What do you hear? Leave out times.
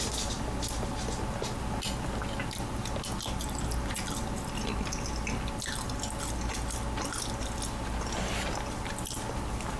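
A person chewing quietly with soft, scattered mouth clicks, eating chewy bubble-tea tapioca pearls, over a steady low hum.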